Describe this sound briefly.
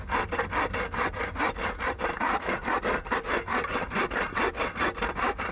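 Hand frame saw cutting across a log with fast, even back-and-forth strokes.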